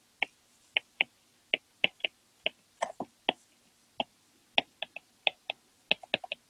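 Stylus tip clicking and tapping on a tablet's glass screen during handwriting: an irregular run of sharp, short clicks, a few each second.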